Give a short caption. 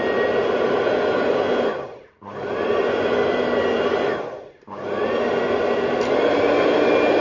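Electric hand mixer beating cake batter as vanilla extract is added.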